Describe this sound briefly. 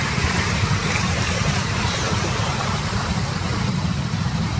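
Steady rumbling wind on the microphone over the wash of ocean surf breaking on the beach.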